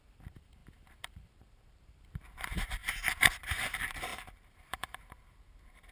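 A burst of rushing, scraping noise lasting about two seconds in the middle, loudest around three and a half seconds in, with scattered sharp clicks before and after.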